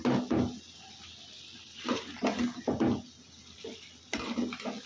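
Metal spoon scraping and knocking against a metal pot while stirring chicken pieces, in bursts near the start and again around two to three seconds in.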